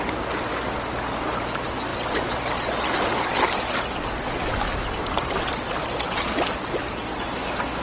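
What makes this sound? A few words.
water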